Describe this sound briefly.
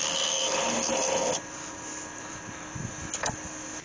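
Wood lathe running with a steady hum while a turning tool cuts into the spinning yew workpiece near the chuck, parting part of it off. There are two long loud scraping cuts.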